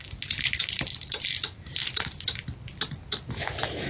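Irregular light clicks and taps, several a second, from a phone being handled.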